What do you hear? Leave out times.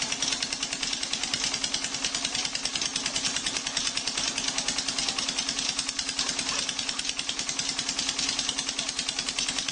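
Petter diesel engine running steadily at constant speed on straight jatropha oil, with a fast, even beat of firing strokes and a steady hum.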